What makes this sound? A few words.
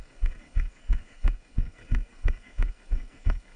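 footsteps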